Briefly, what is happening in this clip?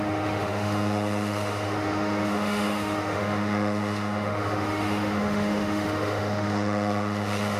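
A ship's engine droning steadily and loudly.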